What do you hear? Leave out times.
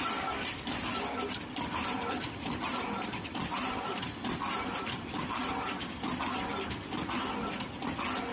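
HSRQ-600G T-shirt bag heat-cutting machine running at production speed: a continuous mechanical clatter with clacks repeating in a fast, even rhythm as it cuts and stacks plastic bags.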